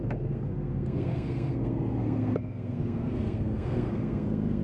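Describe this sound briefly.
Sport motorcycle engine idling steadily.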